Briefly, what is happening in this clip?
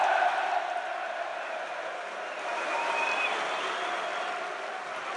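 Football stadium crowd.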